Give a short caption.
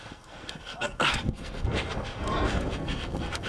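Players shouting across an open field during a flag football play.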